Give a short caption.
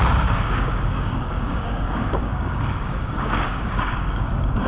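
Inline hockey game heard from the goal: a steady low rumble of play and rink noise.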